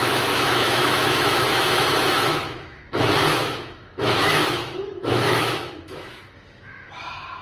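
Electric mixer-grinder with a steel jar blending a thick mango, oat and almond-milk protein shake: the motor runs steadily for about three seconds and winds down, then is pulsed three times in short bursts.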